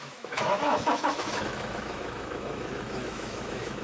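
Safari vehicle's engine starting: a second or so of cranking and catching, beginning about half a second in, then running steadily.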